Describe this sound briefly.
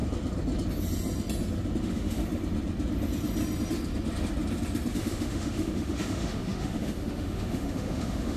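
Freight cars of a CSX manifest train rolling past at speed: a steady low rumble of steel wheels on rail.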